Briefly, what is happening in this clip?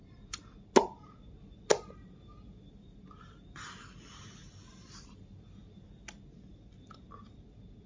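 Scattered sharp clicks and knocks.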